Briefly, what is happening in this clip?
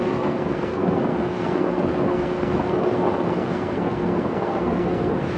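RC plane's motor and propeller running steadily in flight, a constant droning tone mixed with wind rushing over the onboard camera's microphone.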